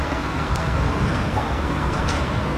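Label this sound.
diesel locomotive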